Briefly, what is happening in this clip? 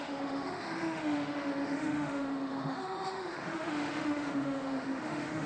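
A stream of Radical sports-prototype race cars passing at racing speed one after another, each high-revving engine note dropping in pitch as the car goes by.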